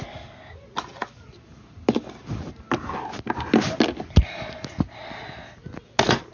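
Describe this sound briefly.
A plastic dinosaur toy and its cardboard box being handled by hand: irregular clicks and knocks with rustling in between, and a few sharper knocks on the tabletop.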